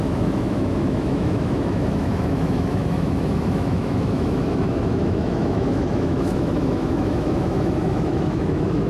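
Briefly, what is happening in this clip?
Steady cabin noise inside an Airbus A330-200 in cruise: a low drone of airflow and engines.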